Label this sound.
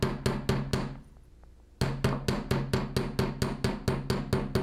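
hammer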